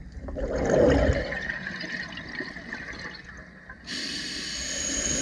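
Scuba regulator breathing underwater. A gurgling rush of exhaled bubbles comes about half a second in and trails off. Near the end a steady hiss of inhalation through the demand valve starts and cuts off suddenly.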